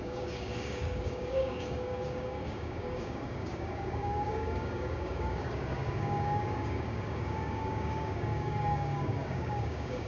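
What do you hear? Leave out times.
Cabin sound of a New Flyer XD40 diesel city bus on the move: a steady drivetrain whine over road and engine rumble.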